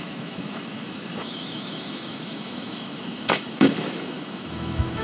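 Hunting slingshot rifle fired: two sharp snaps about a third of a second apart, about three and a half seconds in, as the rubber bands release and the shot goes off.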